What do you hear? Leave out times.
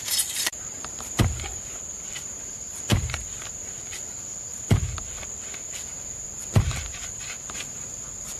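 Wood being rasped and scraped with a hand tool in quick uneven strokes for the first two-thirds.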